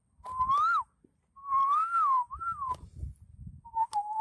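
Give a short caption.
A person whistling loudly.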